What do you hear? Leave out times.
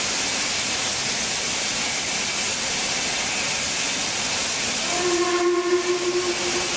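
LMS Class 8F 2-8-0 steam locomotive standing with steam hissing steadily from around its cylinders.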